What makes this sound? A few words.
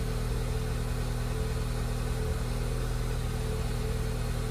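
car horn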